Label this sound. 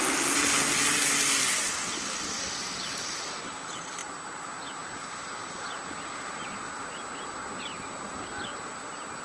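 engine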